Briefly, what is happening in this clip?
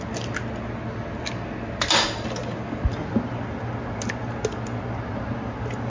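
Eggs being cracked into a small bowl: scattered light taps and clicks.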